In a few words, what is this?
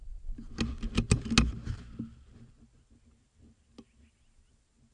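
air rifle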